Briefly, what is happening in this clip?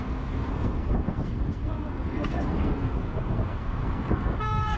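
Wind buffeting the action-camera microphone over road and traffic noise while riding a bike in city traffic.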